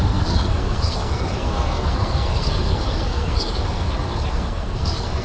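Outdoor country ambience: small birds chirping in short, repeated high calls over a steady low rumble.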